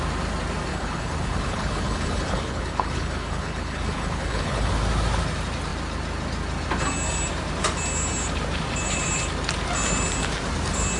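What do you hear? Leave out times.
A heavy engine running with a steady low rumble.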